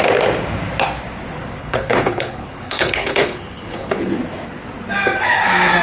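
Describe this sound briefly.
Hard plastic parts of a baby activity walker clicking and knocking as a teddy-bear toy piece is pushed and turned into its socket on the front tray.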